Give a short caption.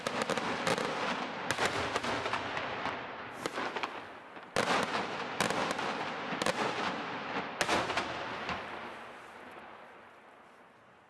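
Daytime fireworks display: a dense, continuous barrage of rapid bangs and crackling reports from shells bursting overhead.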